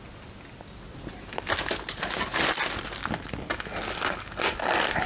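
Clear plastic wrapping film crinkling and crackling as hands pull at it, starting about a second in with sharp crackles that grow loudest near the end.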